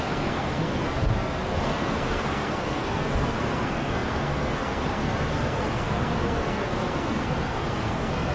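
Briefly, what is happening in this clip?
Steady rush of Slippery Rock Creek's white water, an even hiss with no pauses, and a few brief knocks.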